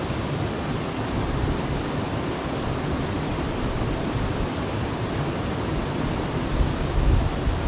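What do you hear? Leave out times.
Steady rushing of a rocky creek as water runs over boulders, with a few low wind buffets on the microphone.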